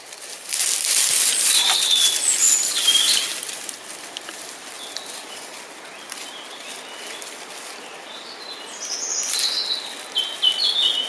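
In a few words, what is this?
plant stalks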